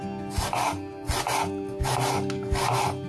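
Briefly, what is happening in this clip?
Kitchen knife slicing through an onion and knocking on a bamboo cutting board.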